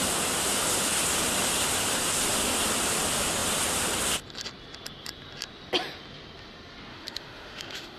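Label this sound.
rain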